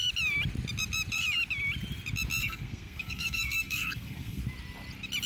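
Red-wattled lapwings giving repeated bursts of shrill, strident alarm calls, the mobbing calls of birds defending their eggs against dogs.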